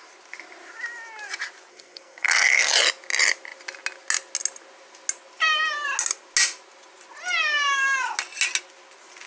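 Domestic cats meowing, about four meows that each fall in pitch, the longest lasting about a second. Between them come a short rustling burst and a few sharp clicks.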